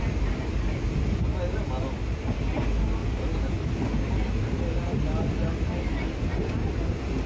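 Steady low rumble of a moving train heard from on board, with a few faint clicks and distant voices in the background.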